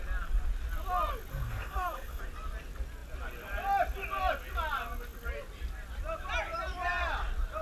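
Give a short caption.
Voices of several people calling out and talking at once, too indistinct to make out words, over a steady low rumble.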